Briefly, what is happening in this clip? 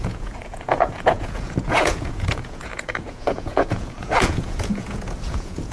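Plastic baling strap being pulled and threaded through the weave of a strap basket: irregular scraping and rustling as it slides against the other straps, with several sharp clicks and snaps.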